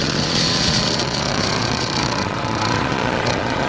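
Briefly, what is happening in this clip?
Motorcycle engine running on the move, its pitch rising and falling with throttle and gear changes, under steady road and wind noise, with a few short knocks.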